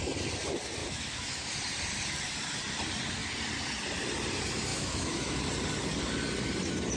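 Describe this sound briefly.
Small snowblower engine running steadily over a constant background rush.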